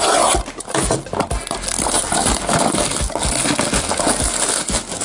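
Cellophane shrink-wrap on a small cardboard box, slit with a craft knife and peeled off, crinkling and tearing.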